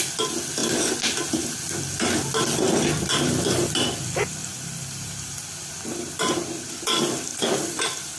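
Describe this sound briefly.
A steel ladle stirring and scraping onions and chilli powder frying in oil in an aluminium pot, with frequent clinks against the pot and a sizzle.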